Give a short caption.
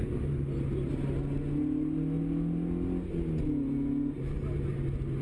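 Opel Kadett GT/E rally car's four-cylinder engine heard from inside the cabin, driven hard: the revs climb, fall back as the car slows, and drop sharply at gear changes several times.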